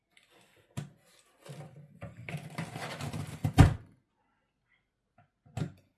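Cats moving in and against a cardboard box, with knocking and rustling of the cardboard. There is a single knock about a second in, rustling until about four seconds in that ends in the loudest knock, then three short knocks near the end.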